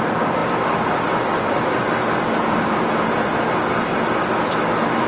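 Leblond 31 x 108 engine lathe running steadily under power, its 20 HP main motor and gearing making an even mechanical hum, with the saddle power feed engaged.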